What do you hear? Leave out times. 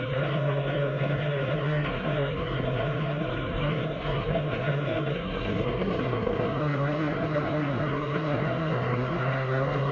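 A 358 small-block dirt modified engine racing around the track at full noise.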